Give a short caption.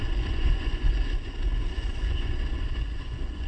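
Wind buffeting the camera microphone in a steady low rumble, over the rough scrape of a snowboard's edge skidding slowly across hard, icy snow crust, barely holding.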